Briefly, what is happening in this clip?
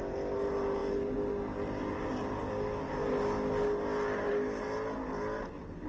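Burnout cars' engines held at high revs while the rear tyres spin and smoke in a burnout. The steady high engine note drops and climbs back up several times, over a rumbling noise.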